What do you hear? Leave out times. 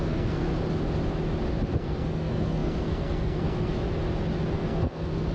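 Mercury outboard motor running at a steady cruising speed, a constant drone, with wind on the microphone and water rushing past the hull.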